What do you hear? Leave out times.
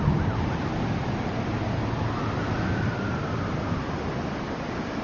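City traffic noise with an emergency vehicle's siren.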